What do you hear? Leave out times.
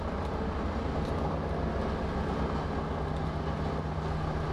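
Wüst HD-810 wood chipper driven by a 520 hp Volvo TAD1242 six-cylinder diesel, running steadily under load.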